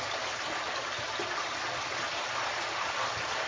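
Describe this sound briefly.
Hot oil in a propane turkey fryer pot bubbling and crackling as a whole turkey is lowered slowly into it, growing steadily louder into a vigorous boil.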